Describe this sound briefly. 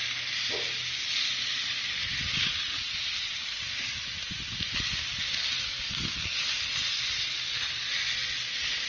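Skirt steak and zucchini sizzling on GrillGrates over a hot charcoal Weber kettle: a steady hiss.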